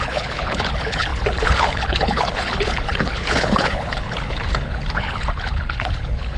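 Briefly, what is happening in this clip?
Water lapping and splashing at the shore in irregular small splashes, over a steady low rumble.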